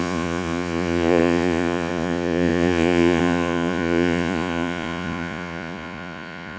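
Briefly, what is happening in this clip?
Steam train hauled by class 52 locomotive 52 8154-8 passing through a station at speed.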